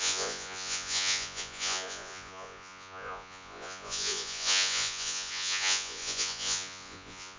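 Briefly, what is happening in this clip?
Foil packs of O-Pee-Chee Platinum hockey cards being torn open and crinkled by hand, with the cards rustling as they are slid out: fairly quiet, irregular crackles and rustles.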